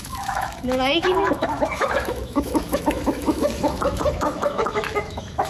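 Chickens and roosters clucking while they are being fed, ending in a quick run of short clucks, about five a second.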